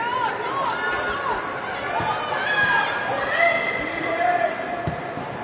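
Players' shouts and calls across the pitch, carrying in a near-empty stadium, with a few short thuds of the ball being struck.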